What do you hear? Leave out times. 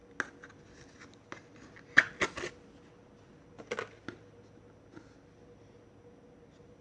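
Handmade cardboard tarot box handled by hand: a tight-fitting lid is worked off its base, giving a few scattered taps and scrapes of card and cardboard.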